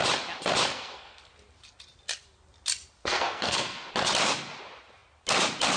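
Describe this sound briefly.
Handgun shots fired in quick pairs and short strings, about two dozen in all, each with a short echoing tail.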